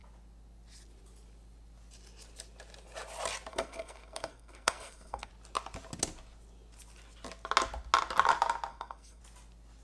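Thin clear plastic soap mold crinkling and crackling with sharp clicks as it is flexed and pressed to pop a round melt-and-pour soap bar out, in two stretches of handling about a second apart.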